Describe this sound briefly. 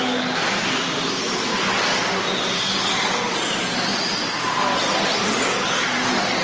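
Electric 1/10-scale 4WD RC buggies racing on a dirt track, their motors whining up and down in pitch as they accelerate and brake, over a steady haze of tyre and track noise, with voices in the background.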